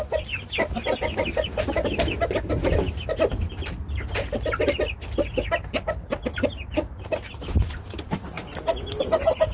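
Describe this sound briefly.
Chickens clucking in long runs of short, quickly repeated calls.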